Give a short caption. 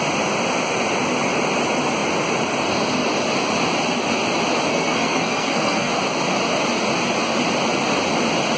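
Misol-Ha waterfall's water falling, a steady, unbroken rush of noise.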